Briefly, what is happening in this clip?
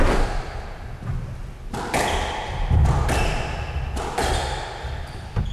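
Squash rally.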